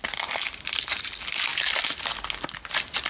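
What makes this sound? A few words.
foil wrapper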